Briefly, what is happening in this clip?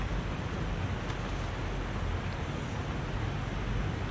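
Steady rush of a shallow river running fast over rocks.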